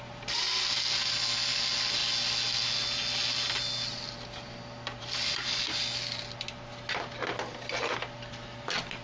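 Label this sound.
electric screwdriver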